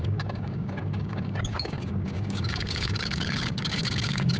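Hand grease gun pumping grease through a zerk fitting into a flail mulcher's rotor bearing housing: a run of quick clicks and squishes that gets busier and louder in the second half, over a steady low hum.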